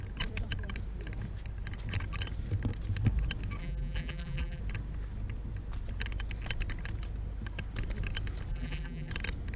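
Wind rumbling on the microphone, with many small clicks and taps from the camera being handled as it pans.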